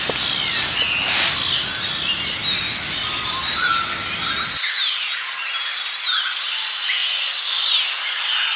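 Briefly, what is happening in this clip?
Woodland ambience of many small birds chirping and calling in short, overlapping notes.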